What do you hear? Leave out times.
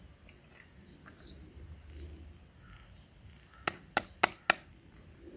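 Plastic toy fruit being handled and cut with a plastic toy knife: irregular clicks and knocks of hard plastic and short rasping rips as the cut pieces pull apart. Faint bird chirps repeat in the background.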